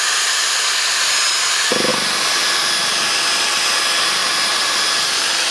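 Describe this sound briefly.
Cordless drill running steadily with a mixing rod chucked in it, stirring polyester flow coat, tint and talc in a plastic bucket.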